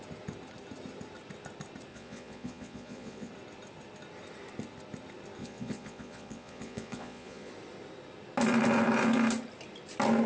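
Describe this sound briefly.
Shaving brush whipping soap into lather in a ceramic bowl: a steady wet swishing that grows louder and fuller as the lather builds, with a few sharp knocks of the brush against the bowl.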